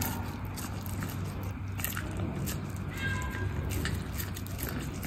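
A cat chewing corn kernels, with faint small clicks of biting. Short mewing sounds come at the start and again just after three seconds in.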